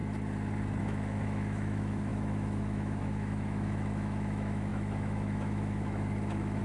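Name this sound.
tractor engine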